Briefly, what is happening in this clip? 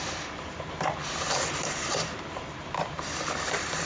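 Hand-turned plastic rollers of a Kururin Macky roll sushi maker turning with a faint rustle.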